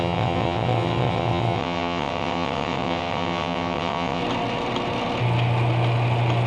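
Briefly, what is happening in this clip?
Metal lathe running with a steady motor hum while a piece of quarter-inch soft steel bolt is machined in its chuck.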